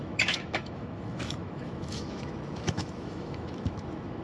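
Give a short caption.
Steady low running noise of an outdoor AC condenser unit, with scattered light clicks and taps of a hand on its sheet-metal top panel.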